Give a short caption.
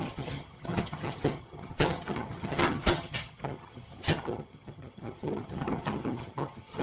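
Cardboard box being worked off a plastic-wrapped tabletop basketball game: rustling and scraping of cardboard and plastic wrap with many small knocks, and a couple of heavier thumps.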